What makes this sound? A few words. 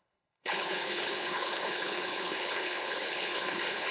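air compressor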